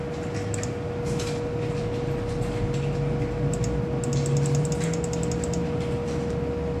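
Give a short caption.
Computer clicking: scattered single clicks.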